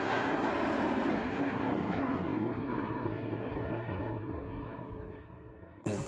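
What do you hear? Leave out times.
Jet engine of the MQ-25 unmanned tanker passing the camera on its takeoff climb.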